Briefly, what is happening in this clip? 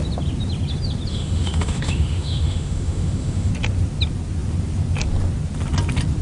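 Small songbirds chirping in short high twittering phrases, several times, over a steady low background rumble.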